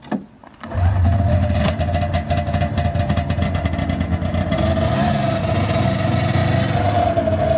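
Polaris 340 Touring snowmobile's two-stroke engine being started: a brief first attempt that fades, then it catches about a second in and keeps running steadily with a constant whine.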